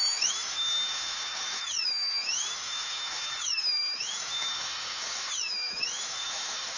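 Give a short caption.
Table-mounted wood router running with a high whine.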